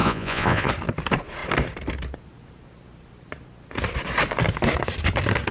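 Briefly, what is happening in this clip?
A stiff paper scroll crinkling and rustling as it is handled and held up, in three bouts with short quiet gaps between.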